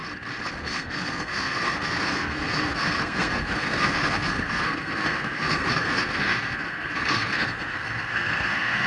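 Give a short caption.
Ride noise aboard a 2004 Honda SilverWing 600 scooter at highway speed.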